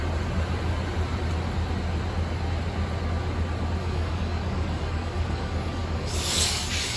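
Metro L Line light rail train (Kinki Sharyo P3010 car) pulling away from the platform: a steady low rumble that eases slowly as it moves off, with a brief hiss about six seconds in.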